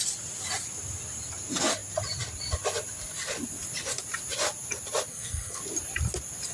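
Hand milking a cow: faint, irregular squirts of milk from the teats, about two a second, with one sharper squirt near the end.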